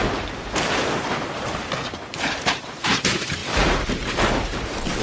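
A car with a roll cage tumbling down a steep dirt slope: a rapid, irregular series of heavy crashes and thuds as the body and cage slam into the ground, with dirt and gravel scraping in between.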